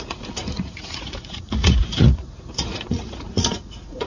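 Rummaging and handling noise: rustling with scattered clicks and knocks, and two loud thumps close together about two seconds in.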